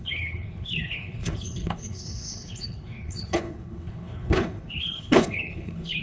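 Birds chirping, with a handful of sharp clicks spread through as hands work the knobs and lighter of a Coleman two-burner propane stove to light a burner.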